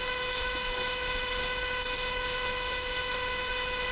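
Steady electrical hum on the recording: a constant high tone with several overtones that holds at an even level, with a few faint ticks.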